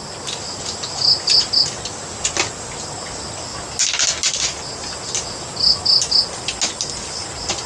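Insects chirping steadily at a high pitch, with groups of three louder chirps twice, over scattered sharp clicks and knocks; a quick cluster of clicks about three and a half seconds in is the loudest.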